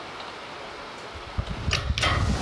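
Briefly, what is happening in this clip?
Hydraulic press working against a cast iron valve sleeve in a steam stoker engine's cylinder head.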